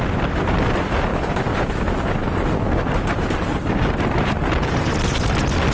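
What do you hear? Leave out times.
Steady wind rushing over a microphone held out of a moving passenger train, mixed with the train's running noise on the track.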